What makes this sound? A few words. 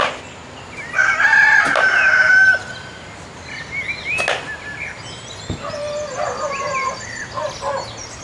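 rooster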